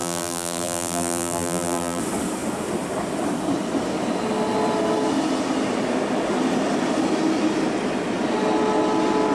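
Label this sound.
steam train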